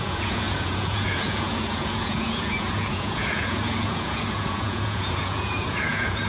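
A steady low mechanical hum that fades in and out, with a few faint bird chirps over it.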